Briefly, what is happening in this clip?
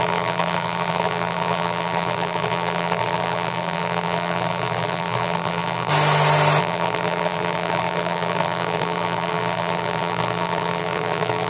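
Flexible-shaft rotary tool (Dremel-type) running steadily with a brass wire brush working over an aluminium engine casing, cleaning it up for polishing.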